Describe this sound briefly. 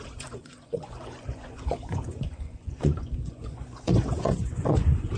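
Water lapping quietly at a small open boat's hull, with a faint steady hum and a few light knocks.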